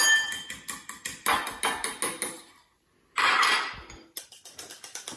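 A metal fork clinking against white ceramic bowls about half a dozen times, sharp ringing taps, as sugar is added bit by bit to egg yolks.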